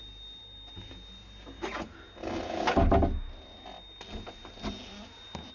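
A small lift's door being worked by hand: scattered clicks and a louder clatter about three seconds in, over a faint steady high whine.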